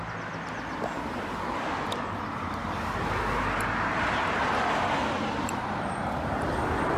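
Road traffic: a car passing on the street, its tyre and engine noise swelling to a peak about halfway through and easing off again.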